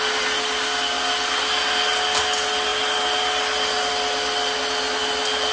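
Dreame H11 cordless wet-dry vacuum-mop running steadily: an even motor hum and whine with a couple of steady pitched tones over airflow noise.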